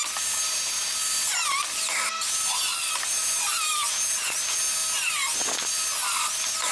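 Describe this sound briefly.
Angle grinder with a thin cut-off wheel running with a steady high whine as it cuts through the sprue of a cast metal coin clamped in a vise. Its pitch dips and wavers as the wheel bites under load. The sound breaks off briefly a few times.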